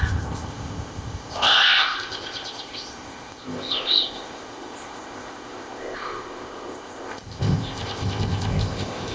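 Outdoor garden ambience with birds calling: a louder call about one and a half seconds in, a short high call a couple of seconds later, and rapid chirping trills near the end, over a low rumble.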